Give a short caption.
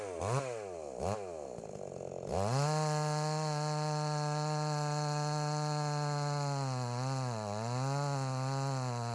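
Brand-new MTM 62 SX two-stroke chainsaw cutting a log at full throttle, its pitch dipping now and then as the chain loads up in the cut.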